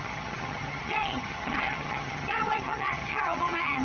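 Speech: a person's voice, heard in short phrases over the steady hiss of an old film soundtrack.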